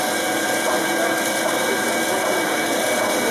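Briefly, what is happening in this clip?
Laboratory cone ball mill running: a steady hum from its electric motor and drive, with a continuous light clatter from inside the turning drum.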